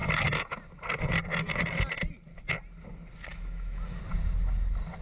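A jet ski running across choppy lake water: the hull slaps and water splashes in a quick run of strikes over a low engine drone. After a short lull about two seconds in, a steady low rumble builds and holds.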